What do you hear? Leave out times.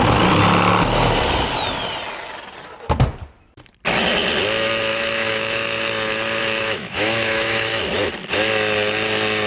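Power tools working an aluminum rack plate, heard as several short clips.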